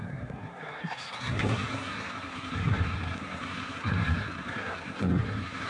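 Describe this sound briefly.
Large adventure motorcycle climbing a steep, loose gravel and sand track, the engine revving up and down in surges with the throttle, with tyres crunching over stones.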